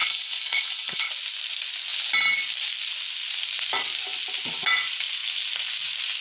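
Sliced bell peppers and onions sizzling in a hot wok while a wooden spatula stirs them: a steady sizzle with small scrapes and taps, and two louder knocks about two and four and a half seconds in.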